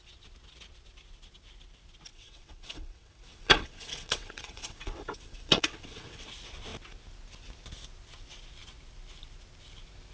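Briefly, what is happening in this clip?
Car parts handled on a workbench: scattered clicks, knocks and scrapes of rubber intake ducts and metal hose clamps against an aluminium tray, with plastic packaging crinkling in a few short bursts.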